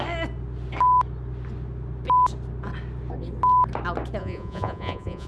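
Censor bleeps laid over swearing speech: three short, loud beeps of one steady pitch, each about a quarter second long and a little over a second apart, cutting in and out sharply.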